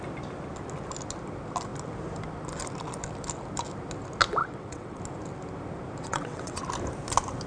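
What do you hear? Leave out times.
Ice cubes tipped by hand from a plastic bottle into a metal calorimeter cup, giving scattered faint clicks and knocks.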